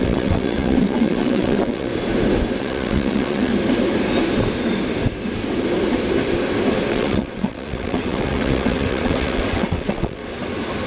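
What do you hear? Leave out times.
Long locomotive-hauled passenger train rolling past at close range: a steady rumble with the wheels clattering over rail joints, and faint wheel squeal here and there.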